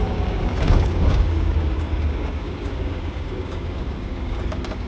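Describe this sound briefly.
1969 Ford Mustang Boss 429's big-block V8 with a mechanical cam, heard from inside the cabin. It slows with falling pitch.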